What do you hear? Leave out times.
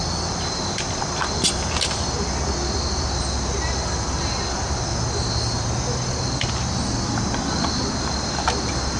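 Crickets and other insects chirring steadily and high-pitched. Over them come a dozen or so short, sharp clicks and clacks of a semi-automatic pistol handled empty in reload practice.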